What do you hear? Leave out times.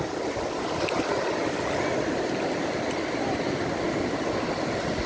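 Sea surf washing in over flat shoreline rocks: a steady rush of churning water.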